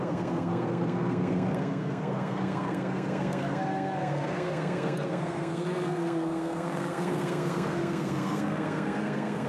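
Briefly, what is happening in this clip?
Several Outlaw Tuners compact race cars running together around a dirt oval, their engines held at steady high revs, with the pitch wavering slightly up and down through the turns.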